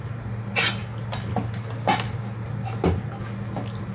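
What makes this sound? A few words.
dishes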